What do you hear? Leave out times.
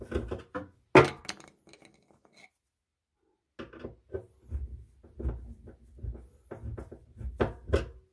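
Irregular knocks, thunks and clicks of kitchen cabinet doors and their concealed hinges being worked on and adjusted, in clusters with a couple of short pauses.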